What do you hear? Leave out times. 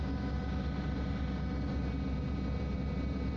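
Ship's engines and machinery running steadily: a loud low drone with a whine of several steady high tones above it.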